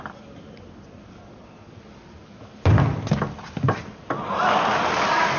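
A table tennis ball ticking in a quick run of small bounces at the start. Then, about two and a half seconds in, a short rally of sharp ball strikes on bat and table, about five hits. Crowd applause and cheering rise near the end as the point is won.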